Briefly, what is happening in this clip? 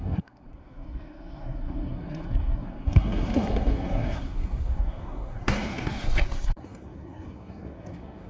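Mountain bikes rolling over dirt jump trails, tyre noise on packed dirt mixed with wind on the microphone.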